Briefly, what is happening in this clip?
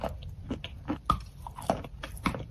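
Close-miked crunching and chewing of chalk.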